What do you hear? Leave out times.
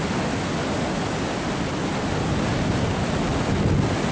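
Water rushing steadily down the sloping spillway of an irrigation reservoir's dam, an even, unbroken rush of white water.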